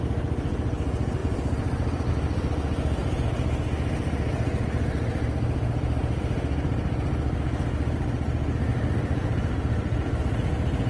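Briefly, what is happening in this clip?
Wheel Horse garden tractor engine running steadily up close.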